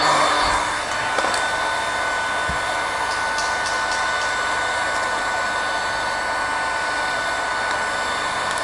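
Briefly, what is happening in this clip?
Electric heat gun running with a steady fan whir and hiss as it heats vinyl wrap film.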